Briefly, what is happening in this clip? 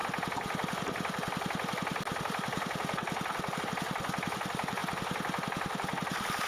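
Engine-driven band sawmill running steadily, its engine giving a fast, even knocking rhythm. A brighter hiss swells a few times as the blade cuts through acacia and teak logs.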